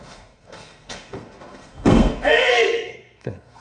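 A few light scuffs, then about halfway a heavy thud as a body is thrown down onto a padded martial-arts mat, followed at once by a loud shout lasting about a second.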